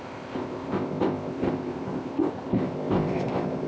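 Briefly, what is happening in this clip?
Toyama Chiho Railway 17480 series electric train (ex-Tokyu 8590 series) running along the line: wheels clicking over rail joints in a repeating clickety-clack.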